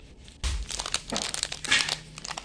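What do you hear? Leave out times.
Crinkly plastic wrappers of small orange-flavoured wafer-cone sweets rustling and crackling in irregular bursts as the packets are handled, with tearing as a packet is ripped open.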